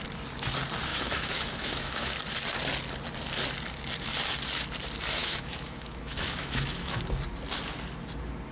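Plastic mailer bag crinkling and rustling as it is pulled open and its plastic-wrapped contents are drawn out, in irregular bursts that thin out near the end.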